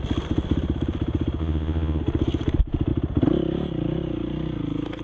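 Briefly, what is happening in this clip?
Dirt bike engine heard from on the bike, revving up and down as the throttle is worked along a trail.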